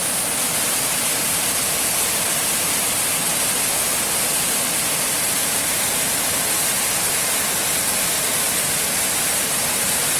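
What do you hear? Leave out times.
Swollen brown floodwater pouring over a mill dam's spillway and churning in the whitewater at its foot: a steady, unbroken rush of water at flood flow.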